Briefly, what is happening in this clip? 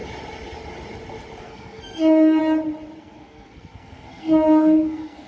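Indian electric multiple-unit (EMU) local train passing close by: steady rolling noise of its wheels with a whine of several held tones that drift slowly in pitch.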